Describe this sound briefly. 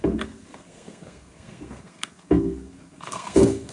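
Handling of a hardcover picture book: soft rustling and shuffling as it is held up and its pages are shown.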